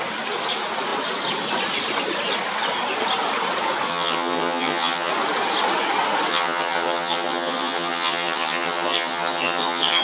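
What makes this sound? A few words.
stream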